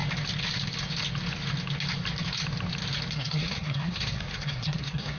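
Paper crinkling and rustling in quick, irregular crackles as raw bacon is rolled up in a sheet of paper, over a steady low machine hum.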